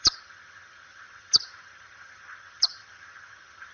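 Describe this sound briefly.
Korean red bat (Myotis rufoniger) calls.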